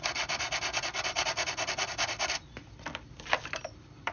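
Flat file rubbing quickly back and forth over small ceramic model bricks, sanding them down level. The strokes stop about two and a half seconds in, a couple of light clicks follow, and the rubbing starts again near the end.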